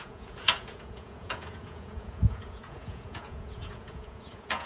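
A honey bee swarm buzzing in the air, with a few brief, sharper sounds over the buzz; the loudest comes about a second in.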